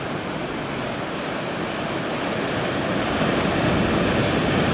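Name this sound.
sea waves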